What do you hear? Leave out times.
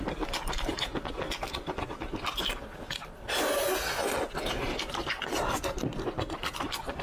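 Close-miked wet sucking and slurping of spicy braised snails from their shells.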